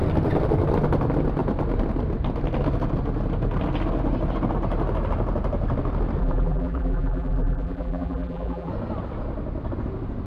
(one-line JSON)
{"title": "Holstenbrücke, Kiel, Deutschland - Sunday in Kiel (binaural recording)", "date": "2021-05-30 13:39:00", "description": "Quiet sunday in Kiel around noon. Gulls always looking for a snack to steal from people in a near cafe, pedestrians, some traffic, distant 1:45 PM chimes of the town hall clock. Sony PCM-A10 recorder with Soundman OKM II Klassik microphone and furry windjammer.", "latitude": "54.32", "longitude": "10.14", "altitude": "5", "timezone": "Europe/Berlin"}